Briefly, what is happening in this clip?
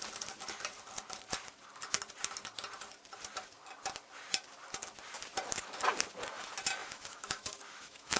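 Cardboard jigsaw puzzle pieces being handled, shuffled and set down on a tabletop: an irregular run of light clicks and taps.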